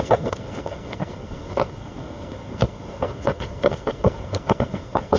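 Small scissors snipping thin string of hearts vines into cuttings: a series of short, sharp clicks at irregular intervals, with faint handling of the cuttings between.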